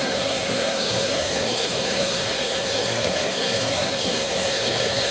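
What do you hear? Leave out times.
Small electric motor turning a homemade gravity lever rotary: a steady hum with a low drone that swells and fades in an even rhythm as the shaft spins.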